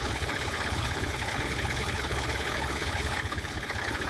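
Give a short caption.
Rotax 914 turbocharged four-cylinder boxer aircraft engine, uncowled, running at idle just after being started, propeller turning.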